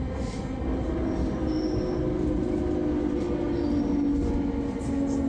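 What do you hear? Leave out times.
Inside a 209 series electric commuter train car running on the line: the MT68 traction motors under GTO-VVVF inverter control give a steady whine over the rumble of wheels on rail.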